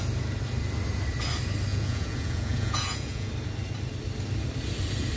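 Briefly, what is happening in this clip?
Freight cars of a long mixed freight train rolling past a grade crossing: a steady low rumble of steel wheels on rail, with wheel squeal coming and going and a few sharp clanks.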